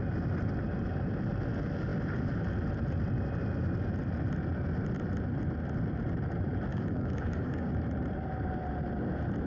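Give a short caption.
Steady wind rush over the microphone of a camera on a moving motorcycle, with the motorcycle's engine and tyre noise beneath it and faint rises and falls in engine pitch.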